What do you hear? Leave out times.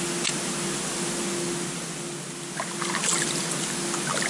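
Kayak paddling: the paddle dipping and pulling through the water, water trickling off the blades, and a few sharp clicks.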